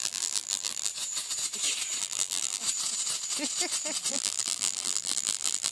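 Ground fountain fireworks spraying sparks: a steady hiss with rapid crackling, three fountains burning at once.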